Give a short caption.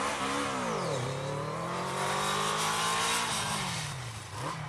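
Motorcycle accelerating hard from a standstill.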